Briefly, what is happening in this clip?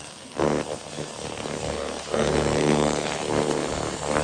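Laser cleaning machine buzzing with a crackle as its beam ablates grime from the surface of a brick.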